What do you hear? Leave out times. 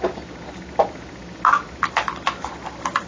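Small diamond painting drills clicking and clattering: scattered taps.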